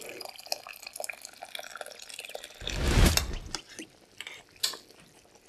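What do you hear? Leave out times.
Boiling water poured from a kettle into a pot of soup. It starts as faint trickling and drips.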